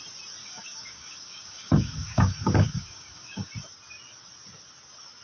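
Several dull knocks and clunks of a Makita 9527NB angle grinder's body being handled and set against a wooden table, bunched together about one and a half seconds in with two lighter taps a second later. A steady high hiss runs underneath.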